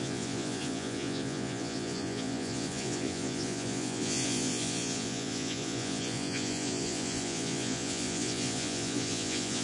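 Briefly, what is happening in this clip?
Steady rushing of a small creek's running water.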